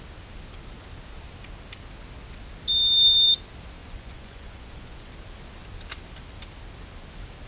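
Honeywell 6150RF alarm keypad's piezo buzzer giving one steady high beep, about two-thirds of a second long, about two and a half seconds in, as power comes back to the keypad. A faint plastic click follows about five and a half seconds in as the keypad faceplate is fitted back on.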